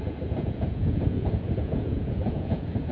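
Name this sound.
train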